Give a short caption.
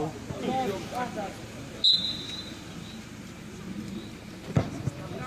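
Shouts from players and sideline on a football pitch, with a few sharp thuds of the ball being kicked.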